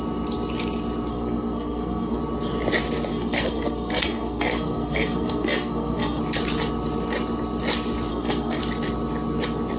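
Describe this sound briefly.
Close-up chewing and mouth sounds of someone eating a hot dog and rice: soft wet clicks and smacks.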